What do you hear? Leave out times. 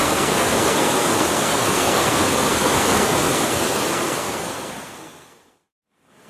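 A rocky brook rushing over small cascades, a steady splashing hiss.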